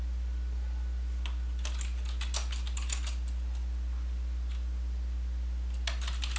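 Typing on a computer keyboard: a few scattered keystrokes in the first half, then a quick run of keystrokes near the end.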